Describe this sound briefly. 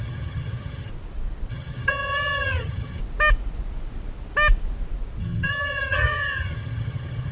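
Duck calls.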